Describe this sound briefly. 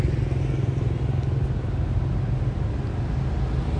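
Road traffic: a steady engine rumble from vehicles on the road.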